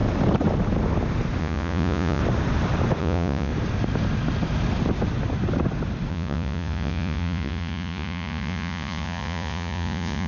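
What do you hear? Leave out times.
Motorcycle riding at road speed, heard from a bike-mounted camera: heavy wind rush over the microphone with the Triumph Tiger 800's three-cylinder engine underneath.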